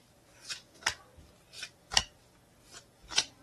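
Pokémon trading cards being flipped through by hand, each card slid off the front of the stack and snapped onto the back, giving about five short, soft card flicks at uneven intervals.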